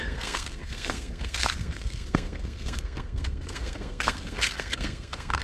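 Footsteps crunching through dry fallen leaves on a forest slope, about two to three steps a second, with one sharper click a little over two seconds in.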